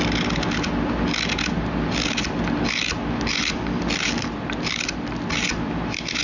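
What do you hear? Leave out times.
Spoon carving hook knife slicing curls out of a spoon bowl in a pale wood blank.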